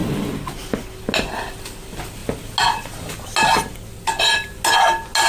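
Fried carrots being scraped out of a frying pan into a plastic bucket: a utensil scraping and knocking against the pan in a run of about half a dozen clattering strokes, most of them in the second half, with the pan ringing briefly.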